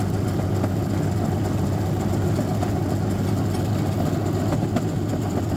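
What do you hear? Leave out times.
Small motorized railcart (speeder) running steadily along rail track: a constant engine hum with the wheels rolling on the rails and faint scattered ticks.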